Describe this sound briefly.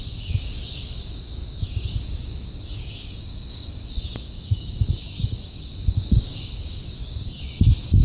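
Steady chorus of small birds chirping high and fast.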